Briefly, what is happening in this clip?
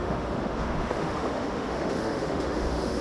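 Fast, shallow mountain river rushing steadily over a stony bed and riffles.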